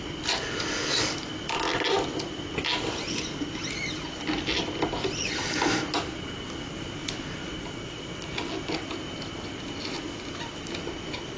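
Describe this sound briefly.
A new nylon string is being threaded and hooked around the tuning roller at a classical guitar's slotted headstock.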